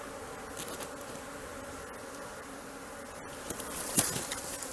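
Honey bee swarm humming steadily, the mass of bees clustered rather than flying. A sharp knock sounds about four seconds in.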